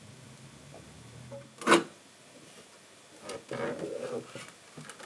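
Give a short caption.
Handling noises indoors.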